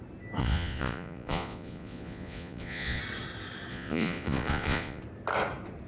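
A person breathing out hard and gasping after downing a shot of liquor, with a quick run of sharp knocks or thuds around four and a half seconds in.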